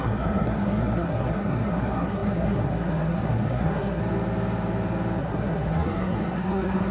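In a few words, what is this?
engine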